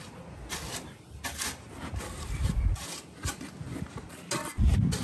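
Shovel blade scraping and scooping into a loose pile of 6mm-to-dust crushed stone, a run of short gritty strokes. A couple of dull low thumps come in the middle and near the end.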